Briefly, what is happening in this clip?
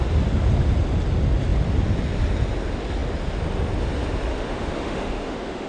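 Small ocean surf washing up the beach and drawing back, with wind buffeting the microphone.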